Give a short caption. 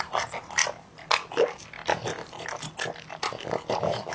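A French bulldog eating from a bowl: a steady, irregular run of short chewing and mouth smacks.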